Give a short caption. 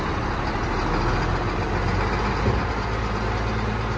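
HOWO dump truck's diesel engine idling steadily.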